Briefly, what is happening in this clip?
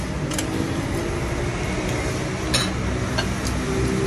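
Tableware clinking as chopsticks and spoons knock against ceramic soup bowls and glasses.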